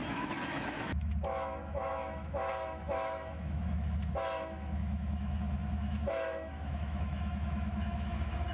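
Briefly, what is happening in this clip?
Florida East Coast Railway freight train.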